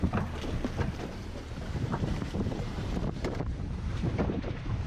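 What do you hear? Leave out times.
Wind buffeting the microphone aboard a boat at sea, with waves splashing irregularly against the hull.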